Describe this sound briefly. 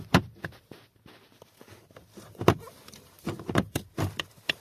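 Irregular plastic clicks, knocks and rattles from hands working a car's heater blower motor under the dashboard: unplugging its electrical connector and working the motor and fan cage out of the blower housing.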